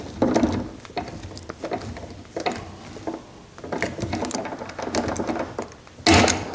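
Small clicks, taps and scrapes of a screwdriver and fingers working a receptacle's terminal screw and wires inside a metal electrical box, with one sharp clack near the end, the loudest sound.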